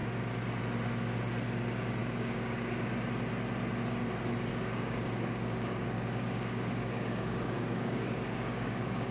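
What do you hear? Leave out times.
Toro riding lawn tractor's engine running steadily while mowing tall grass, with the pitch wavering slightly as it works.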